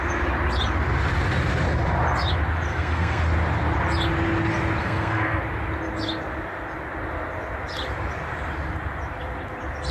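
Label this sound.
bird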